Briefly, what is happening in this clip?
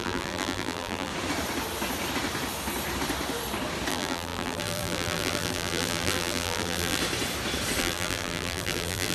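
A freight train rolling past at close range.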